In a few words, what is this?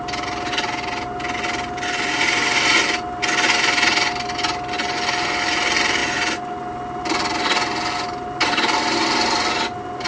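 wood lathe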